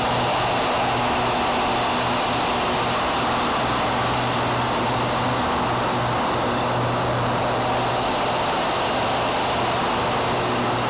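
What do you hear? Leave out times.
Rail grinder train passing close by at a grade crossing.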